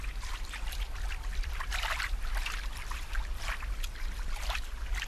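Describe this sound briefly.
Water trickling and bubbling, with quick irregular splashy pops, over a steady low hum.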